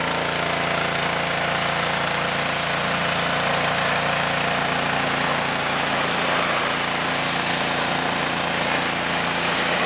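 Petrol pressure washer's engine running steadily, with the hiss of its water jet spraying a bare metal computer case.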